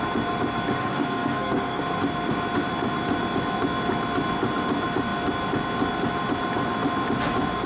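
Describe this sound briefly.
Ultimaker 3D printer running a print, its stepper motors whining in steady tones over a fast, busy rhythm as the print head moves.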